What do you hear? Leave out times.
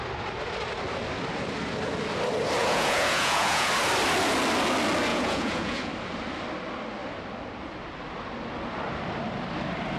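Eurofighter Typhoon's twin EJ200 turbofans with afterburners lit on takeoff and climb-out.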